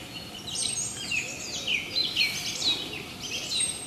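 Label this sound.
bird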